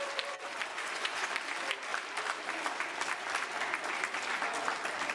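Auditorium full of schoolchildren applauding: dense, steady clapping.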